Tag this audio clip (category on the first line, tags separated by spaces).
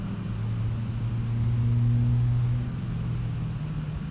Soundscapes > Nature
alice-holt-forest field-recording meadow natural-soundscape nature phenological-recording raspberry-pi soundscape